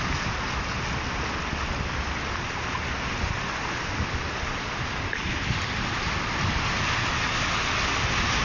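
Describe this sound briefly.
A car driving through a flooded street.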